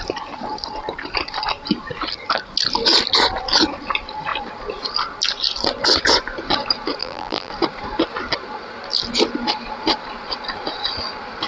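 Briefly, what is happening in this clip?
A person eating wide noodles with chopsticks close to the microphone, chewing and slurping in quick irregular smacks.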